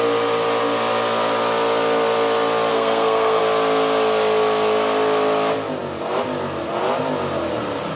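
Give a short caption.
Pickup truck engine pulling a weight-transfer sled under full load.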